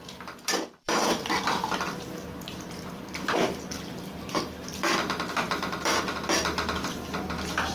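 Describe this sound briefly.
A perforated metal ladle stirs a wet spinach mixture in a metal karahi.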